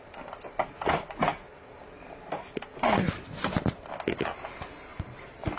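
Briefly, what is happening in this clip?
Handling noise from a handheld phone: irregular knocks, clicks and rustling as it is moved about and rubbed against clothing.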